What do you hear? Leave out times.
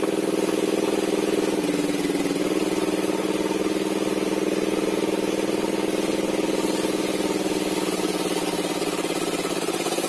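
Home-built table saw ripping an old mahogany beam: the saw's drive and blade run steadily under load.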